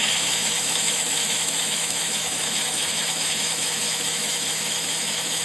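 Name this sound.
belt sander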